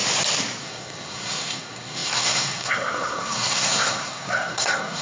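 Branches cracking and brush rustling: two sharp snaps near the start, rustling in the middle, then two more snaps near the end. A short faint call sounds about halfway through.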